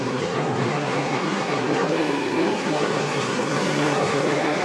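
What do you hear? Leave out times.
Several modified hobby stock race car engines running at speed together on a dirt oval, a continuous loud sound whose pitch rises and falls gradually as the field goes around.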